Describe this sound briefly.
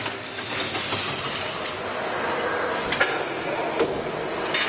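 Darley VS2525 hydraulic guillotine shear at work on cathode plates: a steady hum from the hydraulics under repeated metallic clanks and clatter as the blade and plates move.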